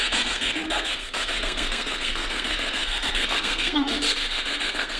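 Loud steady hiss of radio static from a spirit box sweeping stations, with faint snatches of voice breaking through about half a second in and again near the end.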